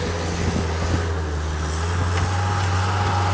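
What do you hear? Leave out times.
Bobcat 773 skid-steer loader's diesel engine running as the machine drives and works its bucket, its note dropping and rising a few times.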